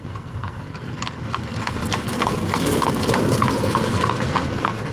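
Horse hooves clip-clopping at a steady pace, about three clops a second, over a low rumble. The clops grow louder to a peak about three seconds in, then ease off slightly.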